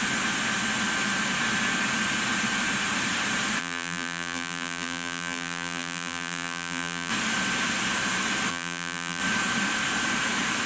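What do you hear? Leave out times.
Sawmill band saw headrig running as it splits a large log lengthwise: a constant loud hiss with a steady high whine.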